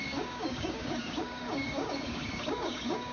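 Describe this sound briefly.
MakerBot 3D printer printing a part.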